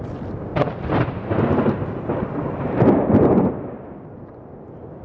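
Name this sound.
wind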